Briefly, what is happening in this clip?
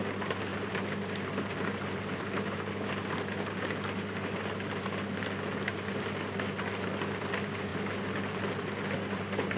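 Heavy rain falling steadily, an even wash of rain noise with many separate drop hits ticking through it.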